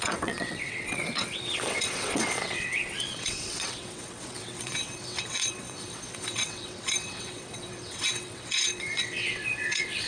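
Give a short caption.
Metal hand tools clinking and knocking against steel front suspension parts, a socket wrench being fitted and handled at the control arm mounting.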